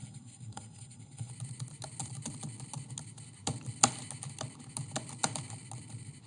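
Typing on a computer keyboard: a run of irregular key clicks as a short sentence is typed, sparse at first and quicker after about two seconds.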